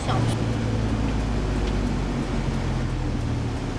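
A nearby motor vehicle's engine running at a steady pitch, a low hum that comes in about a third of a second in and drops away near the end, amid street traffic.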